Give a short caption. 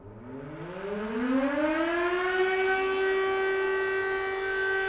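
A siren sounding.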